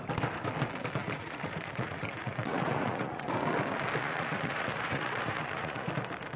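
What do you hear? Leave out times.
Fireworks: aerial shells bursting overhead with dense crackling.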